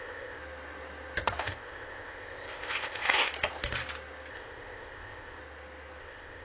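Brass rifle cases clinking and rattling as a Dillon case feeder and an automatic case annealer cycle: a few sharp clinks about one and a half seconds in, then a longer clatter of cases a second later. The machine's cooling fan hums steadily underneath.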